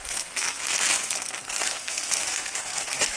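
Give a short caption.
Plastic bag of mushroom compost crinkling and rustling as it is tipped and shaken out, compost sliding into a plastic tub.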